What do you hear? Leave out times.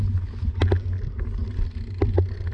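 Mountain bike rolling along a dirt forest singletrack: a steady low rumble of the tyres on the trail, with a few sharp knocks and rattles as the bike goes over roots and bumps.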